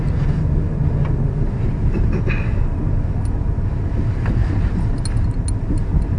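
Road and engine noise of a moving car heard inside its cabin: a steady low rumble, with a few light clicks and rattles along the way.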